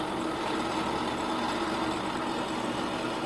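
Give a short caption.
Benchtop mill-drill spindle running steadily at speed, a 1/4-inch four-flute end mill cutting cured epoxy bedding compound out of a rifle stock's action recess down to the top of the pillar.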